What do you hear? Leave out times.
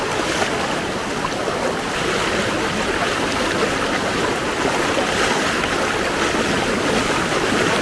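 Shallow floodwater rushing and rippling over a stony bed.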